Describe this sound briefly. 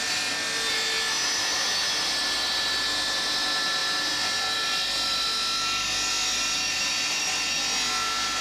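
Table saw ripping a thin strip of ash, the blade running steadily with a high whine as the wood is fed through.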